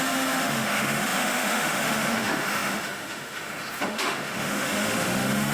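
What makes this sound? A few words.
telehandler engine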